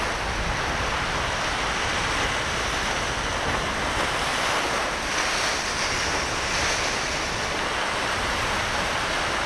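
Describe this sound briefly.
Rough surf breaking and rushing with wind buffeting the microphone, a steady loud hiss of water.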